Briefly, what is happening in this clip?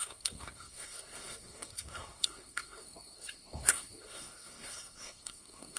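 Close-up eating sounds: chewing and crunching with soft mouth clicks and smacks at irregular moments.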